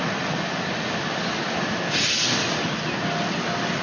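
Steady low rumble of cars driving over a railroad grade crossing, with a short, sharp hiss about two seconds in.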